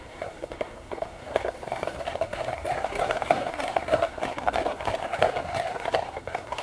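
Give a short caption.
Hand whisk beating a thick egg-yolk, sugar and flour mixture in a plastic mixing bowl.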